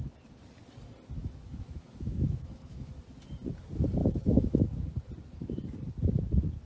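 Wind buffeting the microphone in irregular low rumbling gusts, strongest about halfway through and again near the end.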